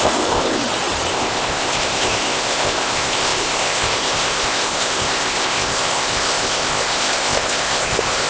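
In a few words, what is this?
stream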